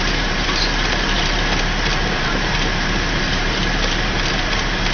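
Steady low drone of a boat's engine running, with a constant hiss over it.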